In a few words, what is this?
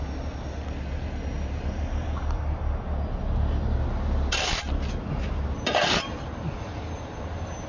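shovel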